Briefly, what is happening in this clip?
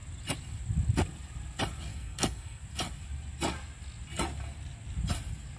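A broad-bladed hand hoe (kassi) chopping into dry soil, grass and roots, scraping weeds off an earthen field ridge.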